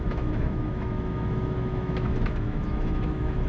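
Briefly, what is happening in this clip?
Volvo EC60E mini excavator's diesel engine and hydraulics running steadily under digging load. A few sharp knocks come as the bucket works through stony soil.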